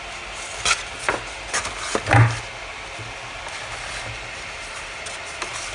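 Watercolor sketchbook paper being handled and a page turned: a few short crinkles and rustles, the loudest with a soft thud on the desk about two and a half seconds in.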